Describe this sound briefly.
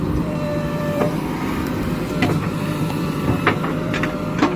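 JCB 3DX Eco-Xpert backhoe loader's diesel engine running steadily under working load with a steady high whine over it, while the backhoe digs.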